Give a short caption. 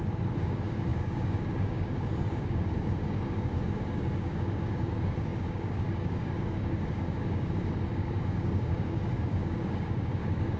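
Inside the cabin of a 2011 NABI 416.15 (40-SFW) transit bus, its Cummins ISL9 inline-six diesel engine running steadily.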